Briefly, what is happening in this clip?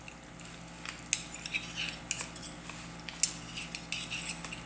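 Metal chopsticks and a metal spoon clicking against a ceramic bowl as instant noodles are stirred and lifted.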